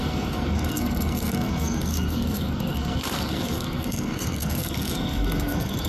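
Fingers picking at a small plastic wrapper around a toy gift, with faint crinkles and one short, louder crackle a little past the middle, over a steady low background rumble.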